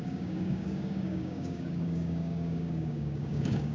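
Optare Tempo single-deck bus under way, its engine giving a steady drone that dips slightly in pitch and comes back up. A short knock or rattle sounds near the end.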